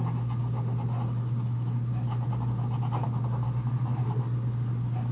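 Fine-tipped marker pen scratching on paper in quick short strokes, over a steady low hum.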